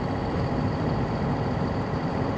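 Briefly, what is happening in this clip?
Steady running of a heavy truck's engine with road noise.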